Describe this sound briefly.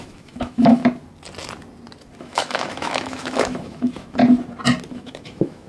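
Stiff printed cross-stitch canvas rustling and crinkling as it is unfolded and smoothed flat by hand, in irregular bursts of handling.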